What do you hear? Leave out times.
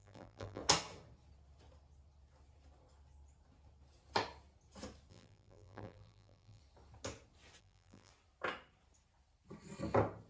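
Irregular wooden knocks and short rubbing strokes of wood on wood as an antique wooden jack plane and a board are worked at a bench. Some strokes are longer, scraping ones; the rest are sharp single knocks.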